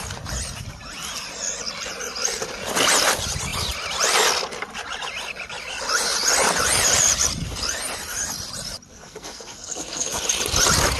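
LC Racing EMB-WRC electric RC rally car running, its motor whining up and down in pitch as the throttle is worked, with several louder surges as it passes close. The sound changes abruptly near the end.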